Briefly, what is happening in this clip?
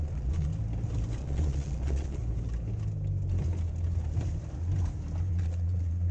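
A vehicle's engine and road noise heard from inside the cabin while driving: a steady low engine hum over rumbling noise.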